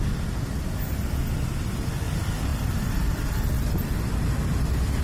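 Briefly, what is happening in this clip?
Night street traffic heard from a moving motorbike.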